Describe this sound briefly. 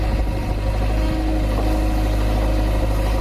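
JCB 3DX backhoe loader's diesel engine running steadily as the machine works its backhoe arm, with a tone that comes and goes in steps and a few faint knocks.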